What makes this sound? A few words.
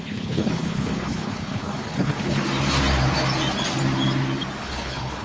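truck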